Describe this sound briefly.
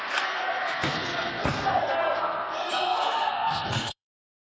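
Indoor volleyball rallies in a large hall: the ball is struck and hits players' arms and the floor, with each impact echoing. Voices carry through the hall, and the sound changes abruptly a few times where short clips are cut together.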